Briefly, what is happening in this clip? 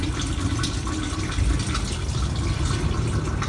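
Kittens lapping liquid from a plastic tub: quick, irregular wet clicks and drips over a low, steady background rumble.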